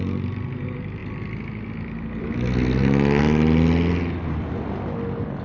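Motorcycle riding in traffic, its engine and wind noise steady. About two and a half seconds in, an oncoming vehicle passes close: its engine swells loud for about a second and a half, and its note drops in pitch as it goes by.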